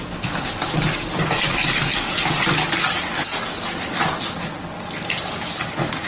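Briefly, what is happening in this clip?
Hot water poured from a glass into cake batter in a metal springform pan, splashing and trickling while a whisk stirs wet flour and cocoa against the pan.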